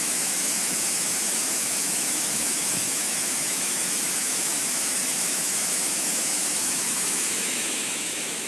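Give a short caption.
Waterfall pouring over a rock ledge into a shallow plunge pool, a steady rush of falling and churning water.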